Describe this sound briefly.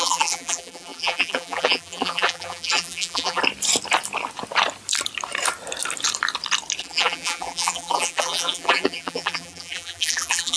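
Close-miked mouth sounds of eating saucy instant ramen and udon noodles with melted cheese: wet chewing and noodle slurping, with many quick, irregular clicks and smacks.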